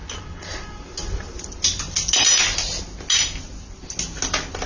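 Crisp, fully set sesame-and-jaggery brittle (til patti) clattering on a metal tray and cracking as pieces are picked up and snapped apart by hand: scattered sharp clicks, with the loudest cracks about two and a half seconds in.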